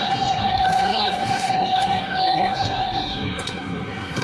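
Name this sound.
tone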